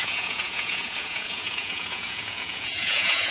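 Sliced bitter gourd and potato frying in hot oil in a wok, sizzling steadily. The sizzle grows louder near the end as more coconut-poppy seed paste is poured into the hot pan.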